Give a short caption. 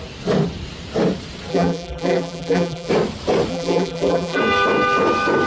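Steam locomotive pulling away.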